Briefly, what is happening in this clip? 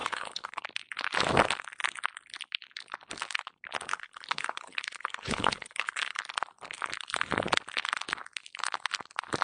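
Hands rubbing and scrunching foam over bubble wrap.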